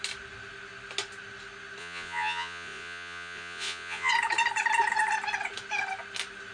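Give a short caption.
Small metal slotted weights clicking against each other several times as they are set on the load hanger of a wooden-beam bending test.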